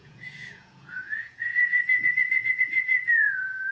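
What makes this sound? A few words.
whistling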